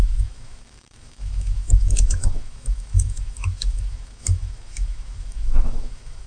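Computer keyboard keystrokes clicking in short, scattered runs as a line of code is typed, with dull low thuds among them. The loudest comes about five and a half seconds in.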